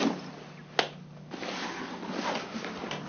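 A fabric bag being handled, with faint rustling and a few small clicks, one sharp click about half a second in.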